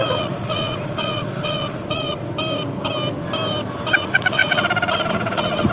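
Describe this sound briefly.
Chicken yard.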